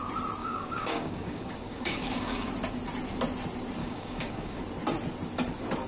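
A steel slotted spoon (jhara) clinks and taps against the kadhai about eight times while deep-fried lauki koftas are scooped out of the oil, the sharpest clink about one and a half seconds in. Under the clinks is a faint steady sizzle of the hot frying oil.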